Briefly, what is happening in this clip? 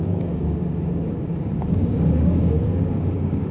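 Scania N230UB bus's five-cylinder diesel engine heard from inside the saloon while the bus drives along, its pitch rising and falling through repeated acceleration and gear changes.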